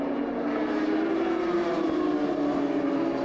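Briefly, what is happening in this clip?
Racing motorcycle engines running at high revs as two bikes ride together, a steady note whose pitch dips and rises slightly.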